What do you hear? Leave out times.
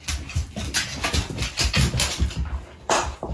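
Beagle playing with a toy on a hardwood floor: irregular clicks, taps and scuffles of claws and toy on the wood, with occasional squeaks.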